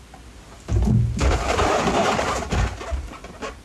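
Rubbing and rustling of a latex balloon handled close to the microphone, starting about a second in and lasting about two and a half seconds.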